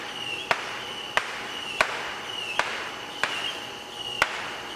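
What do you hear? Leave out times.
Fireworks going off.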